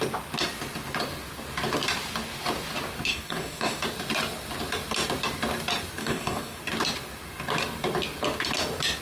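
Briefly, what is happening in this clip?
Live click beetles dry-roasting in a covered pan, jumping in the heat against the pan and its glass lid: irregular sharp clicks and taps, some in quick clusters. The beetles are not yet all dead.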